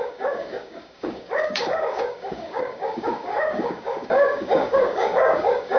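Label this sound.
dog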